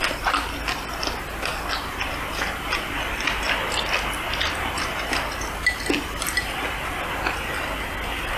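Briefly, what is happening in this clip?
Close-miked chewing of a mouthful of spicy smoked sausage and white rice, with many small, irregular mouth clicks.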